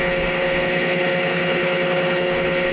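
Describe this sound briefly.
Old belt-driven cast-iron jointer running at full speed, its electric motor and three-blade cutter head giving a loud, steady hum with a high whine.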